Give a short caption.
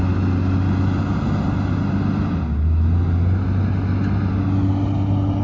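JCB wheel loader's diesel engine running steadily as the machine levels gravel, a continuous low engine note.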